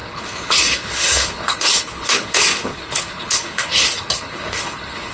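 Eating from steel plates: a spoon scraping on the metal plate, with a string of irregular sharp clicks and taps.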